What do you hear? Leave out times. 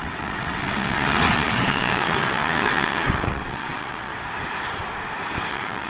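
Freight train running through a station.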